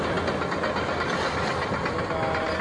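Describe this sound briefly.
Shantui SD22F crawler bulldozer's diesel engine running as the dozer drives off, with a steady, rapid, rhythmic clatter from the machine and its steel tracks.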